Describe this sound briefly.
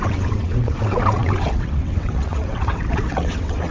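Water trickling and lapping, with irregular small splashes.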